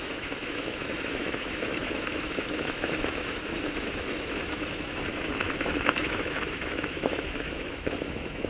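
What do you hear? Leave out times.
Mountain bike tyres crunching and hissing over packed snow, a steady rough noise with scattered short clicks and knocks.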